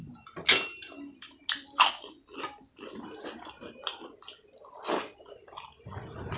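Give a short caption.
Close-miked chewing and biting of food.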